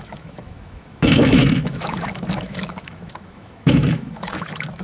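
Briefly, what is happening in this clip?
Water sloshing and trickling in a metal bowl as radishes and vegetables are rubbed and rinsed by hand, in irregular splashy bursts.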